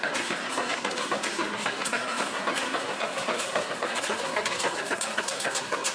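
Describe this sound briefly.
Z94-4C automatic nail making machine running steadily, a loud rapid mechanical clatter of evenly repeated strokes as it turns wire into nails.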